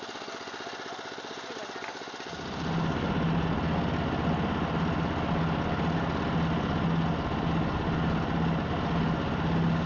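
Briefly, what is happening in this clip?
Power Ox 240 two-wheel tractor's engine running steadily as it pulls a Spyder cultivator and torsion weeders through the soil.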